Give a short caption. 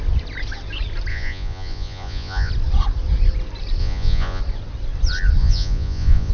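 Birds calling along a river: short calls repeated several times.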